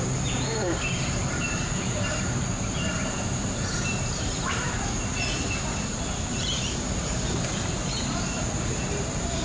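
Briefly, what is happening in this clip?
Steady high-pitched insect chirring, with scattered short bird chirps and a few sharp clicks.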